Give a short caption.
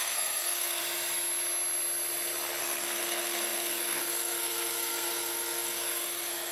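Align T-Rex 500 E electric RC helicopter.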